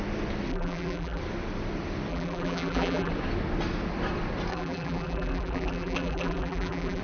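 High-reach demolition excavator working: its diesel engine running steadily, with a few short knocks and cracks of breaking concrete about two and a half seconds in and again later.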